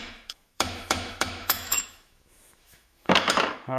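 A small hammer tapping on a flathead screwdriver that is driving the little top cover off a Harley Sportster 39mm fork leg clamped in a vise: a quick series of metal-on-metal taps, about three a second, with a light ringing, for roughly the first two seconds. A louder, brief noise follows near the end.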